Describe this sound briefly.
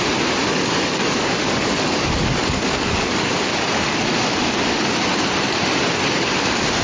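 A loud, steady rushing noise, even from low to high.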